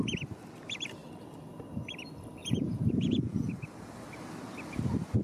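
Mallard ducklings peeping: many short, high, arching peeps at irregular intervals, over low rustling close to the microphone that gets louder about two and a half seconds in and again near the end.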